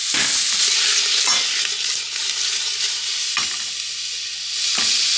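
Quartered onions sizzling loudly in hot caramelized sugar at the bottom of a pressure cooker pot, frying hard over high heat. A few sharp knocks as they are stirred.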